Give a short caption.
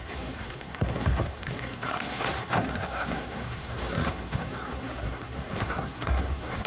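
Clear plastic blister pack being pried and peeled off its cardboard backing card to free a multitool: irregular plastic crackles, clicks and rustles.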